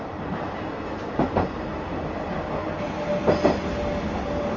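Freight train of container and timber wagons rolling slowly past: a steady rumble with a double click of wheelsets crossing a rail joint about every two seconds, twice. A faint steady squeal from the wheels comes in about three seconds in.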